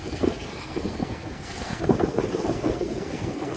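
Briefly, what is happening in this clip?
Wind buffeting the microphone over small waves lapping at the shore, with scattered knocks and rustles as a small sailboat's mooring line is untied and the boat is handled and boarded.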